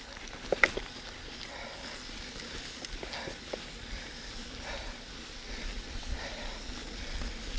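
Mountain bike ridden along a dirt trail: a low steady rumble from the ride, with a few sharp clicks and rattles from the bike, the loudest right at the start.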